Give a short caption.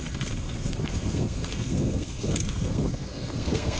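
Riding noise from a single-speed mountain bike on a dirt singletrack: wind buffeting the camera's microphone over tyres rolling on dirt, with frequent clatter and rattling as the bike goes over roots and rocks.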